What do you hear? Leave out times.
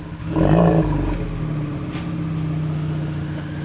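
Another motorcycle passes.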